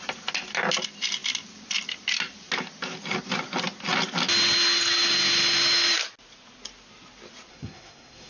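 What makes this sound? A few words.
drill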